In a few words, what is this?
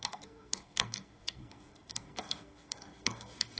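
loom hook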